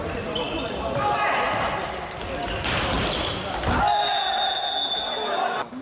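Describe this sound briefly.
Futsal ball thudding off feet and the court floor, a few sharp thumps, under shouting voices, all echoing in a large sports hall.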